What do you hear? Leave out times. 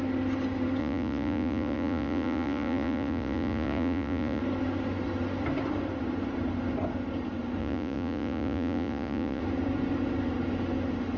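Caterpillar 320D hydraulic excavator's diesel engine running steadily under working load as the bucket digs into rocky soil, with scattered knocks and clinks of stones against the bucket.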